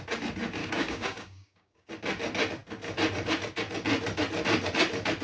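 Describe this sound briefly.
A machete blade sawing through an old plastic water pipe, in quick back-and-forth strokes.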